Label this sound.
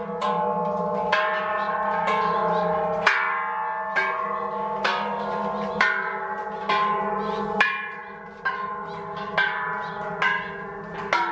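temple bell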